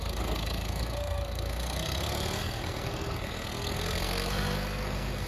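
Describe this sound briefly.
1949 Farmall M tractor's four-cylinder engine running.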